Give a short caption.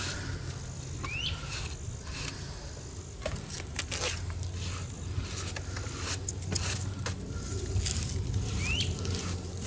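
Dry grass and leaf tinder smouldering on hot campfire ash, giving scattered faint crackles and ticks as it heats toward catching flame, over a steady low hum.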